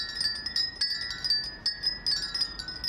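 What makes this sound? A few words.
wind chime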